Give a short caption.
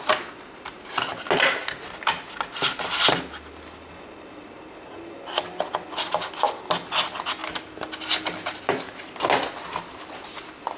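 Glossy paper pages of a CD album photobook being turned and handled by hand.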